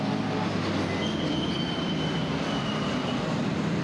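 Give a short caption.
A pack of historic 1960s saloon race cars, among them a Ford Falcon and Minis, running through a corner: several engines at once, their notes overlapping and rising and falling with speed.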